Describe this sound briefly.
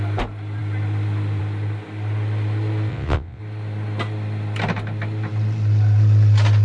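Apollo IE's naturally aspirated V12 idling steadily, with a few sharp clicks.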